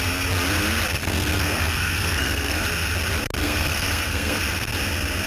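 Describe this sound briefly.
Dirt bike engine heard from the rider's helmet camera, revving up and dropping back again and again as it is ridden hard round a motocross track, over a heavy low rumble.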